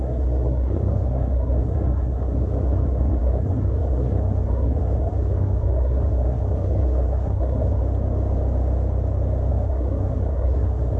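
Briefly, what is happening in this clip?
Single-engine light aircraft's engine and propeller running steadily on the ground, heard inside the cockpit as a loud, even, low drone.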